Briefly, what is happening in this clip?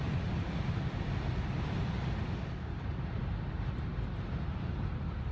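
Inside the cabin of an Audi RS6 Performance at very high Autobahn speed.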